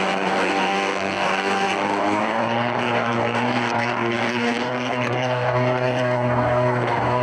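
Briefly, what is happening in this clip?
Arrow Shark RC boat's motor running, heard close up from a camera mounted on its deck.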